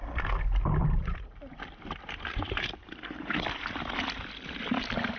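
Wet mud and live fish tipped out of a bucket onto a mesh net: sloshing and splattering with many small slaps and rustles, and a louder thump about half a second in.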